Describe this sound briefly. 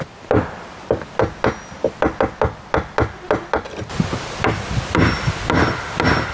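A tool striking wood over and over.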